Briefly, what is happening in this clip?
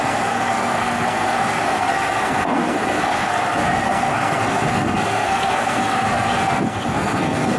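International DT466 diesel engine of a 2009 Sterling L9500 dump truck running steadily, with a steady whine over the engine note.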